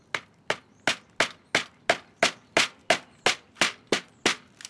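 White-faced plastic mallet tapping a power steering reservoir down onto a GM 3800 power steering pump to seat it on its O-ring. About fourteen even, sharp strikes come roughly three a second, with the last ones lighter near the end.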